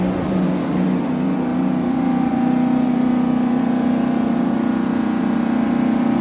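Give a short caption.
Detroit Diesel 12V71, a two-stroke V12 diesel driving a 425 kW generator, running steadily. Its drone holds an even pitch, its tone shifting slightly a few times.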